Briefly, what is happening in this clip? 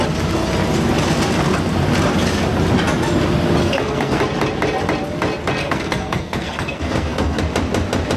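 Demolition excavator's hydraulic crusher jaws biting into a concrete bridge girder over the running machine.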